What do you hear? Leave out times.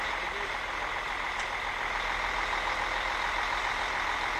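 Truck-mounted crane's diesel engine running steadily, with a steady high whine over it as the crane works.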